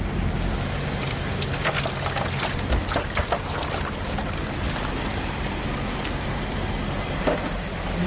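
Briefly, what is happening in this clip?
Water splashing and sloshing in plastic tubs, with plastic bags crinkling and small knocks as live eels are tipped from bags into the water.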